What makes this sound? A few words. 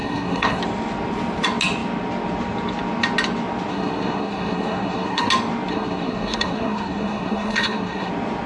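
lathe duplicator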